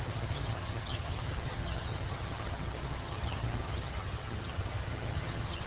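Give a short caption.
A low, uneven rumble with scattered short, falling bird chirps.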